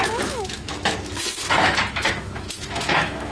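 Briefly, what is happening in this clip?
Steel chain rattling and clinking as it is handled and pulled, an irregular run of sharp metallic clinks.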